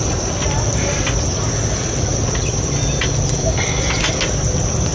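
A steady high-pitched chirring, with a few faint clicks scattered through it.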